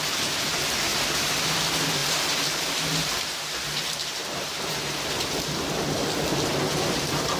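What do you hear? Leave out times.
Heavy thunderstorm downpour: rain pouring steadily onto leaves and surfaces, with thunder rumbling under it.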